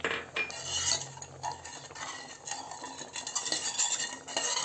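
Steel ladle stirring thickened milk and sugar in a saucepan, scraping and clinking against the pan in quick, irregular strokes.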